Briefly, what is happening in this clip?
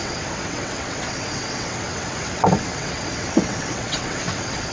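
Crickets or other insects chirping faintly and steadily.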